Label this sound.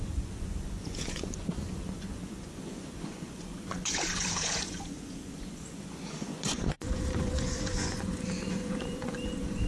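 trolling motor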